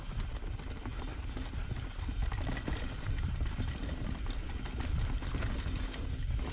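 Trek Slash 8 full-suspension mountain bike riding fast down a dirt singletrack: tyres rolling over dirt and roots while the chain and frame rattle with frequent small irregular knocks, over a steady low rumble of wind on the microphone.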